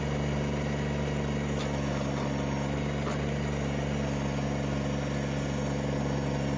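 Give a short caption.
Kubota BX25 subcompact tractor's three-cylinder diesel engine running at a steady speed while the tractor is driven, with no change in pitch.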